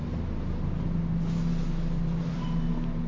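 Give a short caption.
Low, continuous rumble and hum heard while walking through a supermarket.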